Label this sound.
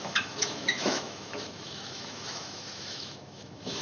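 log lifter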